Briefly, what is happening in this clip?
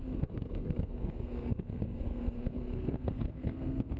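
Honda S2000's 2.0-litre four-cylinder engine heard from inside the cabin under hard track driving.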